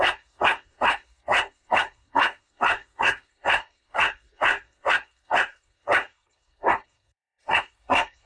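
Meerkat giving a fast run of short, sharp alarm barks, about two a second, with a brief pause a little after the middle.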